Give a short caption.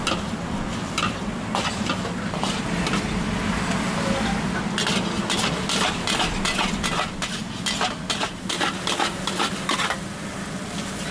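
Stir-frying noodles in a wok: a metal spatula scraping and clacking against the pan over a steady sizzle, with frequent sharp clacks in quick clusters.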